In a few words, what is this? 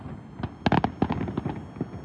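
fireworks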